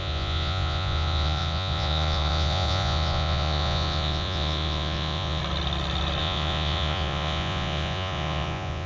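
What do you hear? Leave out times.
Belarus MTZ tractor diesel engine running steadily as it pulls a trailer up a gentle slope, growing louder as it comes closer.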